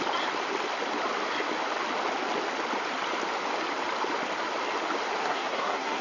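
Shallow river water running over rocks: a steady, even rushing.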